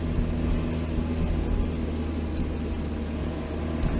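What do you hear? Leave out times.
Car engine running steadily with road noise, heard inside the cabin through a dashcam.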